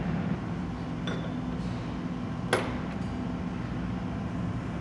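A steady low hum with a faint metal tap about a second in and one sharp metallic clink just under three seconds in: steel tooling and a long torque wrench on a spindle lock nut being torqued to 300 foot-pounds.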